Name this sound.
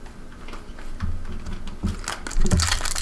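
card pack wrapper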